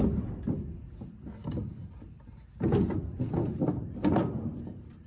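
Lumber being handled on a wooden truck-bed deck: an irregular run of wooden knocks and thuds as boards are picked up, shifted and set down. The loudest come just after the start and in a cluster about three to four seconds in.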